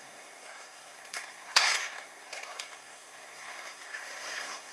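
Plastic snap-lock bag of hops crinkling and rustling in the hands as it is opened and tipped out, with scattered sharp crackles, the loudest about two seconds in.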